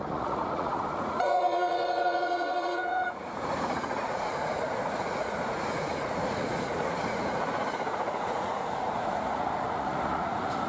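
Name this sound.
passenger train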